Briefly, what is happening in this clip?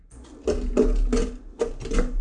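A kitchen knife cutting an apple on a wooden cutting board.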